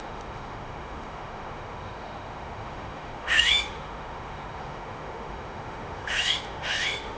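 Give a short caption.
Scrub jay giving three harsh calls.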